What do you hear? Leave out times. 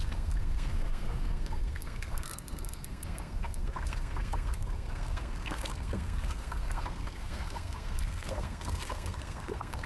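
Wind noise on the camera microphone with water against a kayak hull.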